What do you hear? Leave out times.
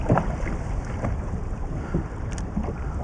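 Wind rumbling on the microphone over the wash of the sea around a small inflatable boat, with a few light knocks.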